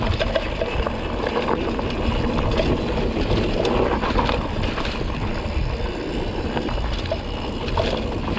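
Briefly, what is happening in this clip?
Mountain bike descending a trail at speed: a steady rumble of wind on the microphone, mixed with tyre noise and the bike rattling, with occasional sharp knocks as it hits bumps.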